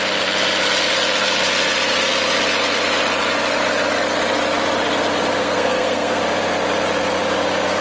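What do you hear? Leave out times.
Minneapolis-Moline tractor engine idling steadily.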